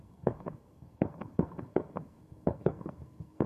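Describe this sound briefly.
Fireworks display.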